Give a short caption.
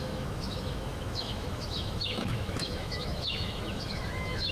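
One sharp click.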